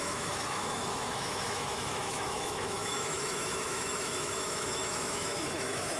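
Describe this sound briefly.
Steady hissing of a street-stall gas stove and pans cooking over an open flame.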